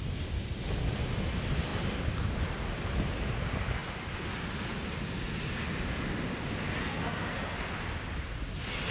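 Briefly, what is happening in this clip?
Waves breaking and washing up a sandy beach, with wind buffeting the microphone as a heavy low rumble.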